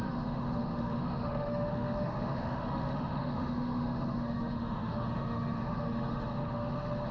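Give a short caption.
Motorcycle engine running at a steady cruising speed, with wind rushing over the bike-mounted microphone as a dense low rumble.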